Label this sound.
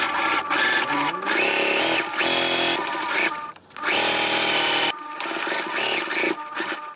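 sewing machine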